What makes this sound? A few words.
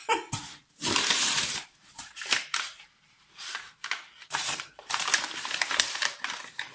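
paper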